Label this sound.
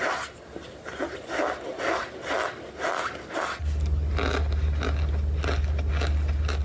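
cornstarch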